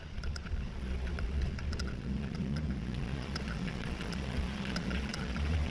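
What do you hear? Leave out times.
Bicycle rolling down a dirt trail: a steady rumble of tyres on the ground.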